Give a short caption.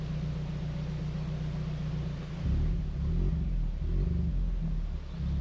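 Alfa Romeo 4C's turbocharged four-cylinder with Akrapovic exhaust running at low revs as the car creeps through a shallow ford, a steady low drone.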